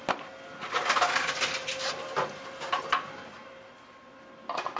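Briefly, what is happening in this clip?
Tomra T-63 reverse vending machine taking in plastic drink bottles one after another.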